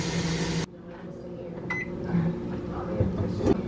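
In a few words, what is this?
faucet water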